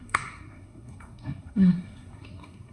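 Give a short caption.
Close-miked chewing of a mouthful of chili cheese fries: soft wet mouth clicks and smacks.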